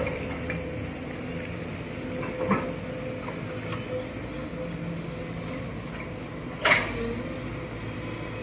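Sumitomo hydraulic excavator working, its engine and hydraulics running with a steady whine, with two sharp knocks about three and seven seconds in, the second the louder.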